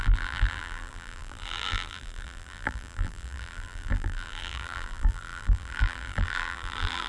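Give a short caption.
Small electric motors of radio-controlled trucks whining on the ice, the pitch surging and easing as they accelerate. Irregular short low thumps cut through it.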